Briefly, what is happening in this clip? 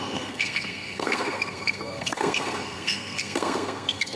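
A tennis rally on a hard court.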